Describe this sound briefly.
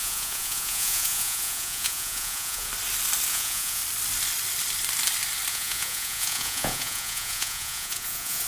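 Thin slices of beef sizzling steadily in a hot cast-iron pan as they are turned and stirred.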